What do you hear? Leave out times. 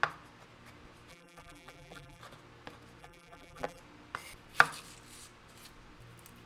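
A stainless cleaver chopping garlic cloves and a red onion on a bamboo cutting board, each stroke a sharp knock of the blade on the wood.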